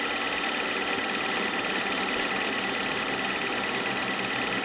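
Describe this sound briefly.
Film projector running: a steady mechanical whir with a constant high tone over it.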